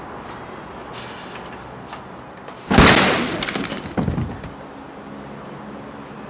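A single loud, sharp pistol shot about two and a half seconds in, ringing away over a second or so, followed about a second later by a second, weaker bang.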